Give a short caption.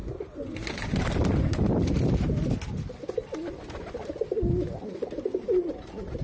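A flock of domestic pigeons cooing in their loft.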